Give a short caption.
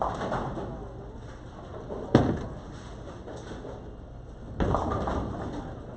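Bowling alley.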